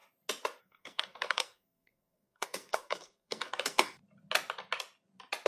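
Typing on a computer keyboard: short bursts of quick key clicks separated by brief pauses, the longest about one and a half seconds in.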